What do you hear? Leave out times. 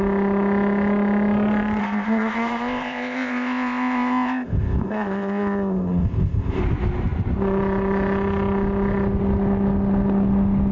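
Audi S4's supercharged 3.0-litre V6, fitted with an AWE Touring exhaust, heard from inside the cabin under hard acceleration on track. The engine note rises through two long pulls with a steady stretch between them, and each pull breaks off into a rough, uneven spell as the throttle lifts.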